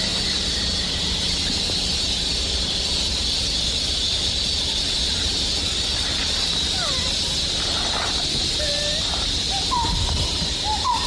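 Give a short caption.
Forest ambience: a steady high-pitched drone.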